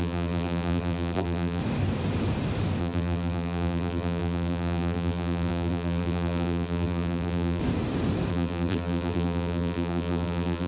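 Airliner cabin noise during the landing roll: a steady, deep rumble of the jet's engines and airflow, with the wheels rolling on the runway.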